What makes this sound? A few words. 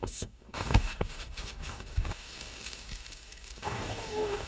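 scrubbing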